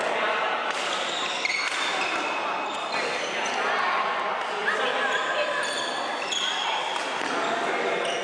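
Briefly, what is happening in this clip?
Badminton rally in a large echoing sports hall: rackets striking the shuttlecock in sharp repeated hits, mixed with short high squeaks of shoes on the wooden court floor.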